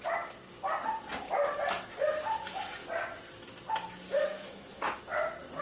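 Dogs barking over and over, a dozen or so short separate barks.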